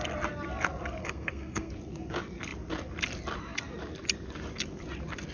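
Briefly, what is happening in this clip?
Close-up eating sounds of a person eating rice and fish curry by hand: wet chewing and lip smacking with many small clicks.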